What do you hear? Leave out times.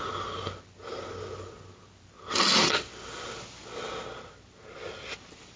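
A man breathing in and out through the burn of a Carolina Reaper pepper.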